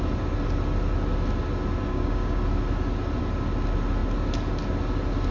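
Steady drone of heavy machinery with several held hum tones, and a few faint clicks as the steel wire rope is worked by hand.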